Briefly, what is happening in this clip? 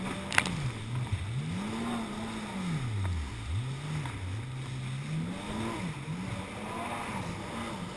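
Kawasaki jet ski engine running hard across open ocean swell, its pitch rising and falling again and again as the throttle is worked over the waves.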